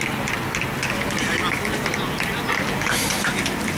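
Outdoor football-ground ambience: a steady low background with faint, indistinct distant voices.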